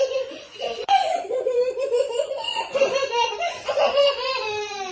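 A small child and adults laughing together, giggles and hearty laughter mixed.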